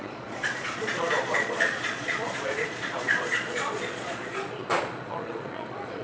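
A metal drink shaker being shaken hard: a fast, steady rattle lasting about four seconds, then one sharp clack just after it stops.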